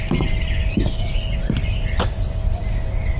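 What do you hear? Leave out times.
Small birds chirping and twittering busily in bursts, over a low outdoor rumble and a faint steady tone.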